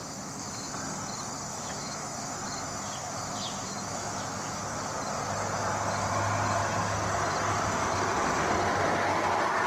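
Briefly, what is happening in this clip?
Steady high-pitched chirring of summer insects.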